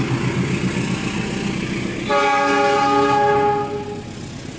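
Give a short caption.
A diesel locomotive's air horn sounds four blasts, each a chord of several tones.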